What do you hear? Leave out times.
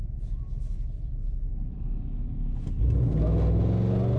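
A 2018 Chevrolet Silverado 1500's gas engine with true dual exhaust, heard from inside the cab, idling with a steady low rumble.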